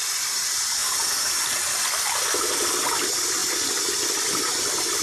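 Sink tap running steadily as a Makeup Eraser microfibre cloth is held under the stream and soaked. About halfway through, the splashing turns fuller and lower.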